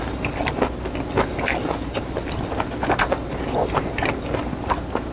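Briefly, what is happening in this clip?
Close-miked chewing of a mouthful of fermented skate (hongeo) with boiled pork and kimchi: many small wet clicks and crunches from the mouth.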